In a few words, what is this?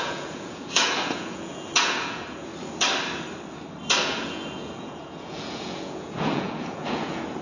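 hammer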